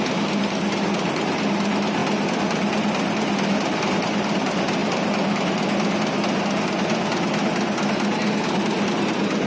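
Warp knitting machine running at speed: a loud, steady, rapid mechanical clatter from the needle bar and guide-bar mechanism, with a constant hum underneath.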